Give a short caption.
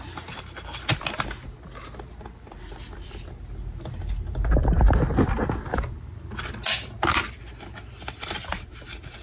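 Intermittent handling sounds of a plastic bottle and foam craft pieces on a desk: a few sharp taps and knocks, with soft rustling and brief low rumbles in between.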